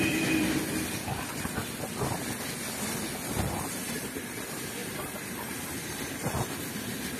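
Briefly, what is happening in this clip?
Freight train hauled by 2ES5K 'Ermak' electric locomotives approaching and passing close by.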